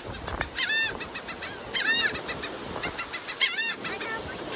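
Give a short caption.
Gulls flying overhead calling in short bursts of high, arching cries, about five bursts in all.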